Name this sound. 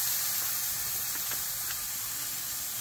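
grilling meat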